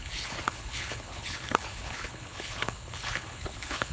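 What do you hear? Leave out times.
Footsteps of people walking on sandy dirt and grass, a string of soft, irregular steps.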